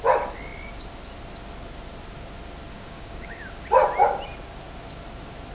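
A dog barking: one bark just after the start, then two quick barks about four seconds in. Faint short bird chirps come and go in between.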